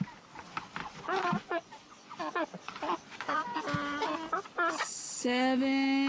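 Cornish cross broiler chicken calling: scattered short clucks, then one long, loud, steady squawk about five seconds in.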